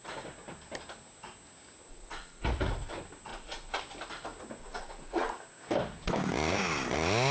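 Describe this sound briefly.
Two-stroke chainsaw revving, its pitch swinging up and down.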